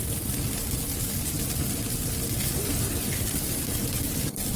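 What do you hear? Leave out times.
Wood fire crackling in a fireplace: a steady hiss of burning logs with many small, quick pops.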